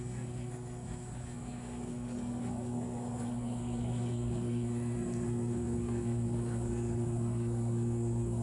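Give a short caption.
A steady low motor hum that swells and fades slowly, with a constant high insect drone over it and a few brief chirps.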